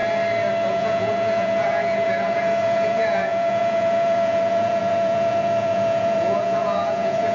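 Induction melting furnace power panel in operation: a loud, steady high-pitched whine held on one pitch with fainter overtones, the tone of the furnace's inverter and coil running.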